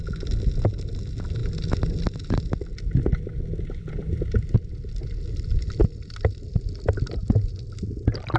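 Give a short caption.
Sea water gurgling and sloshing against the camera, with a constant low rumble, many small clicks and several patches of bubbling.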